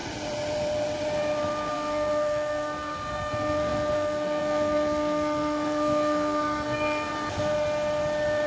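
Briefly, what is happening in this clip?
CNC router spindle running with a steady whine while its bit carves a wooden bed panel, over the hiss of the bit cutting wood.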